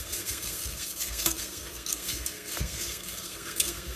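A wire whisk stirring and scraping thick choux pastry dough in a stainless steel pot, flour being worked into boiled water and butter over the heat. The metal whisk clicks irregularly against the pot, sharpest right at the start.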